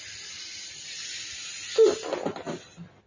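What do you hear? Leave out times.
A rubber balloon being blown up by mouth: long hissing breaths pushed into the balloon, in two stretches with a short break between them.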